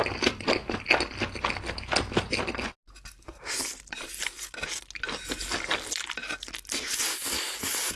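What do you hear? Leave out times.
Close-miked eating sounds: a person chewing spicy rice cakes, ramen noodles and kimbap, with many small wet, crunchy clicks of mouth and food.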